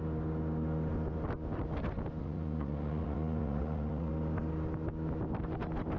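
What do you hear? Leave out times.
Outboard motor of a small polyethylene jetboat running steadily under way, with wind noise on the microphone.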